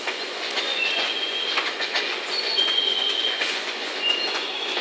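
Container freight train wagons rolling away over curved track and points, the wheels squealing in thin high tones that start and stop at shifting pitches, with scattered clicks from the rail joints.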